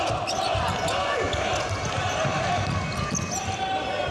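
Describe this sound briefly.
A futsal ball being kicked and bouncing on an indoor court, with repeated thuds of passes and touches, while voices call out in the hall.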